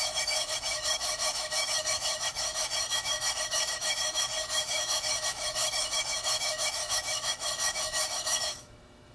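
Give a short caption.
Black sesame seeds scraped and rubbed against a pan or bowl: a few irregular scrapes early on.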